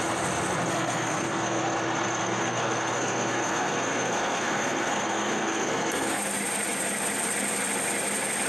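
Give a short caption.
A metal lathe running steadily under power, its cutting tool taking a roughing cut across the face of a spinning metal workpiece.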